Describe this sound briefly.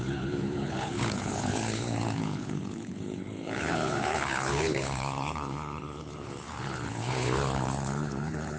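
Motocross dirt bike engines revving hard and easing off again and again as the bikes race over the track.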